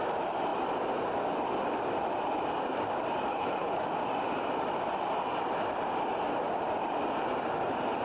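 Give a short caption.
Freight train's wagons passing close by at speed, a loud steady rolling noise.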